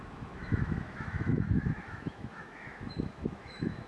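Harsh bird calls over a run of irregular low thumps and rumbles, the loudest about one and a half seconds in.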